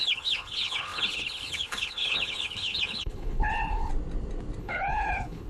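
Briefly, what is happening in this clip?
A crowd of young chicks peeping rapidly and continuously, each peep a short falling chirp.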